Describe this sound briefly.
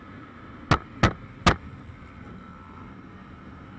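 Motorcycle riding along a highway: its engine runs steadily under road and wind noise.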